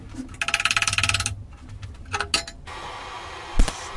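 Steel square tubing handled on a steel workbench: a rapid rattle about a second in and a few clicks, then near the end a faint hiss and one sharp crack as a MIG welding arc strikes briefly.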